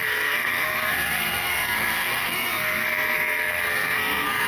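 oneisall cordless rechargeable pet clipper running with a steady electric buzz as it trims the hair around a dog's eyes. There is a small tick about half a second in.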